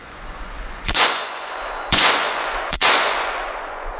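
Llama XV Especial .22 LR pistol firing three shots about a second apart, each crack ringing out briefly. The third shot has a second sharp crack right behind it.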